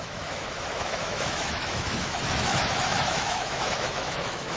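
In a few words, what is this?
rushing noise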